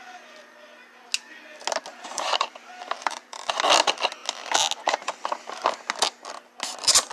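Stiff clear plastic blister packaging being pried and scraped open with a small hand tool: irregular clicks, scrapes and crinkling. It is sparse at first and becomes a dense run from about halfway through.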